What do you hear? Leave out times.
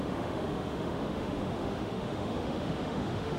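Heavy storm surf breaking continuously in several lines at once, a dense, steady wash of noise in which no single crash stands out.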